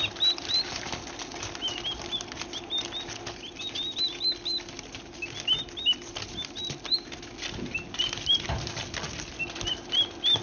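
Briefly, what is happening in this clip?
Turkey poults peeping.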